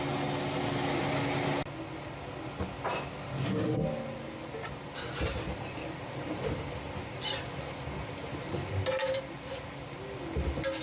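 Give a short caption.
Ground beef sizzling in a cast-iron skillet as a metal spatula stirs and scrapes it, with frequent sharp clicks over a steady hum.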